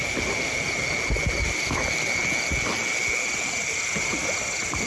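Steady high-pitched night chorus of insects, with a few soft thuds of footsteps on wet, muddy ground, most of them in the first half.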